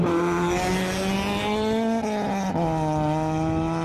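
Rally car engine at high revs, accelerating hard. Its pitch climbs for about two seconds, drops at a gear change, then holds steady.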